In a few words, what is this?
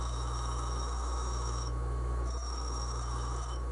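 bench grinder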